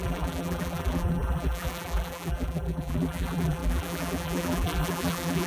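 Small waves breaking and washing up a sandy shore, the foam hissing, with wind buffeting the microphone. The wash swells to its loudest near the end.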